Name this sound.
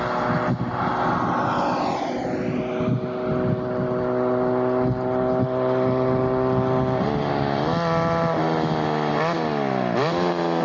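go-kart engine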